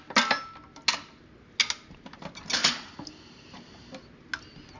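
Kitchen dishes and utensils clinking and knocking: about half a dozen separate clinks spread over a few seconds, one ringing briefly.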